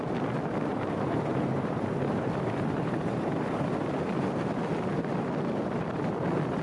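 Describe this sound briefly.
Steady wind rush on the microphone and tyre noise from a vehicle driving along smooth new asphalt at speed, with no distinct engine note.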